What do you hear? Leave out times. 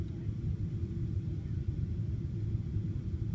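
Airliner cabin noise on the final approach to landing: a steady low rumble of the engines and airflow, heard from a window seat inside the cabin.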